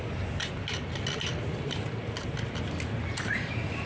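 Light clicks and taps of small plastic and steel toy kitchenware being handled, about ten separate sharp clicks spread irregularly, as dough is pressed and rolled with a toy rolling pin on a plastic plate. Birds chirp faintly near the end.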